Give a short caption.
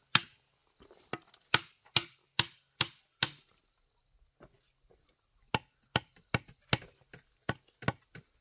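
Bamboo being worked by hand.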